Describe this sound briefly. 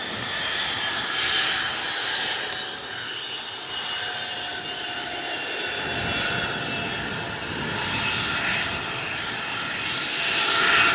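Learjet 45XR's twin Honeywell TFE731 turbofans whining steadily at taxi power, over a constant rushing noise.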